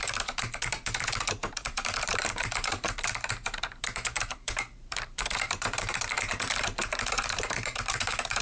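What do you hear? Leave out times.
Fast touch typing on a Dell AT101 keyboard with click-modded Alps SKCM Black switches: a dense run of sharp key clicks broken by a few brief pauses.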